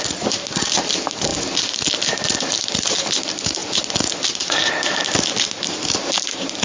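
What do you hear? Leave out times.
Scissors snipping through super heavy duty Velcro tape, a run of short crisp cuts mixed with the crinkling and crackling of the tape and its backing as it is handled.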